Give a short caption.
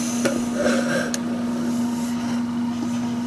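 Over-ear headphones being pulled on and settled over the ears.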